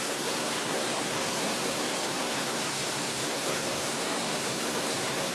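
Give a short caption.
Sino Star C7 automatic car wash machine spraying water over a car: a steady, even rush of spray.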